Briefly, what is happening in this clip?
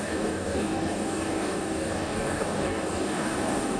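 KONE inclined elevator car running along its inclined track, heard from inside the car: a steady running noise with a faint whine over it.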